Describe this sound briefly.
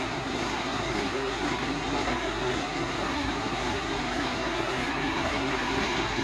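Tracked combine harvester's engine running steadily while the machine stands still: a loud, even drone with a few faint clicks over it.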